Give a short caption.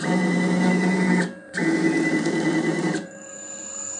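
Chinese desktop CNC router whining as its axes move in several short runs, each at its own steady pitch.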